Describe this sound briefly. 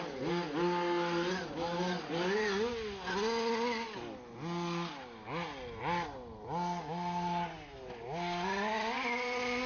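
Small two-stroke petrol engine of a 1/5-scale RC off-road buggy, revving up and falling back over and over under quick throttle changes, with short steady spells at high revs.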